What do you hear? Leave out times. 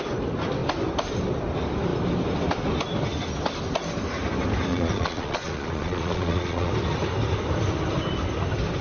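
Container freight train rolling past close by: a steady rumble of wagon wheels on the rails, with a continuous run of sharp clicks and clatter as the wheels cross the rail joints.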